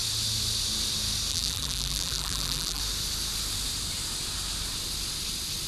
篤行公園, Zhongli Dist., Taoyuan City - Cicadas and Birds
Cicadas and Birds sound, Traffic sound, in the Park